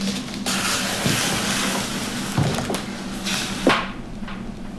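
An envelope or cardboard box slides across a wooden tabletop, a steady scraping that lasts about three seconds, followed by a couple of light knocks near the end.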